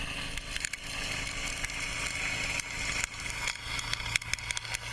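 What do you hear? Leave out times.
Gold suction dredge working, heard underwater at the intake nozzle: a steady low hum from the dredge's pump engine, with gravel and small stones clicking and crackling as they are sucked into the nozzle.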